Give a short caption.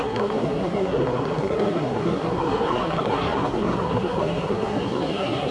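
Steady rushing of running water, like a stream.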